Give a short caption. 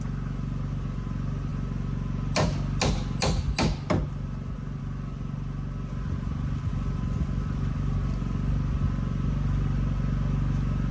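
Hand hammer striking into timber framing: a short run of about five blows.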